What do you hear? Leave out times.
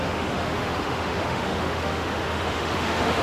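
Ocean surf: small waves breaking and foamy wash running up over the sand, a continuous rushing that swells and ebbs with each wave.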